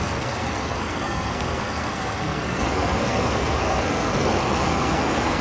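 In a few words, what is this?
rain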